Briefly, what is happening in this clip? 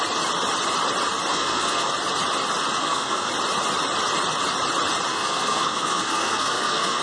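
Fast, turbulent floodwater rushing in a steady, unbroken roar.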